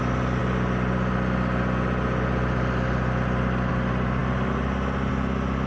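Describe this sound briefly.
John Deere 5093E tractor's four-cylinder turbo diesel running at a steady, even speed as the tractor drives slowly.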